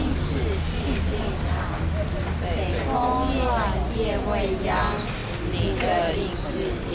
碧湖公園, Taipei City - Poet and the public
Poet and the public, Recite poetry
Zoom H6 XY + Rode NT4
Neihu District, Taipei City, Taiwan, 3 August 2014, 10:49